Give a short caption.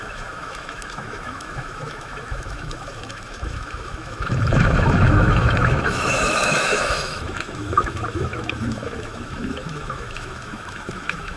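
Underwater sound from a scuba diver's breathing, with a steady hiss in between.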